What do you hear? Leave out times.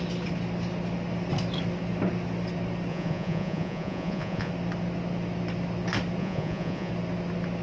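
Steady low hum with a few short, sharp clicks of pliers and small tools handled at a circuit board.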